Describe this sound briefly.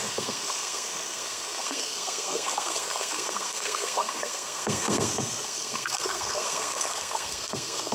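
Kayak paddling: a double-bladed paddle dipping and splashing in river water with a steady wash of moving water.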